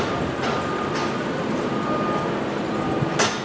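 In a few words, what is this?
hammer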